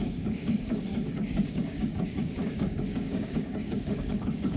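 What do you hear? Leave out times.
Miniature steam locomotive on 7¼-inch gauge track running steadily, with a continuous rumble and fine clicking of the wheels on the rails.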